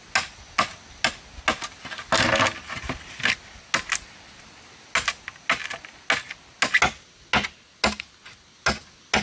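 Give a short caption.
Machete blade chopping split bamboo strips against a log.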